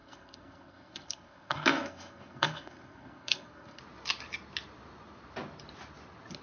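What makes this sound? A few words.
cockles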